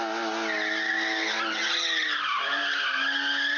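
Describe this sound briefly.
BMW E36 M3 straight-six held at high revs while doing donuts, tyres squealing on concrete.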